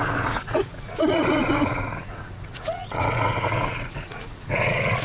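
Two dogs play-growling in several rough bursts while tugging on a toy between them.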